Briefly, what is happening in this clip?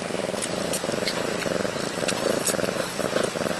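Mother cat purring steadily while nursing her newborn kittens.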